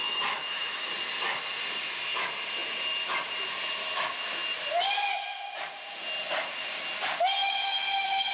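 SNCF 141R steam locomotive pulling away: steam hissing with a sharp exhaust beat about once a second, then about halfway through a long blast on the steam whistle that rises into its note, a short break, and a second long blast.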